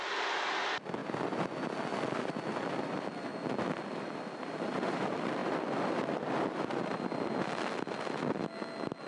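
Crackling hiss of radio static on the headset intercom audio, a steady hiss broken by many sharp clicks and pops, with a faint high whine underneath.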